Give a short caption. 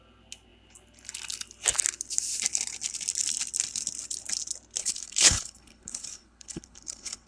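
Thin plastic toy packaging crinkling as it is handled and opened by hand.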